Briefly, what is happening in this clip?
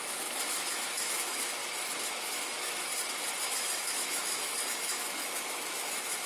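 Motor-driven gas-transfer impeller running steadily in a clear water tank, whipping micro-bubbles through the water: a constant mechanical hum with several steady tones over a churning hiss.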